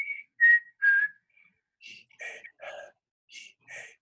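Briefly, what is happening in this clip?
A man whispering a series of vowels.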